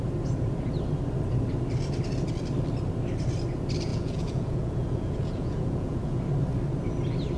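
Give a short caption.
Steady low rumble of distant traffic, with faint bird chirps now and then.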